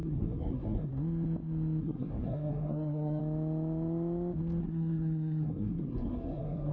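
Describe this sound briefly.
Kawasaki Z900's inline-four engine through a LeoVince LV10 aftermarket exhaust, ridden with the sound recorded on board. It accelerates through the gears.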